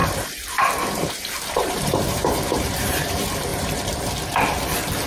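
Wooden spoon scraping and tapping against a glass bowl in a series of light clicks, one louder near the end, as a butter-and-flour roux is scraped into a skillet. Under it, the pan of vegetables and broth sizzles faintly at a simmer.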